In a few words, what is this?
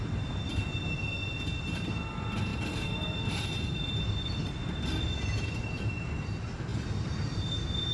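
freight train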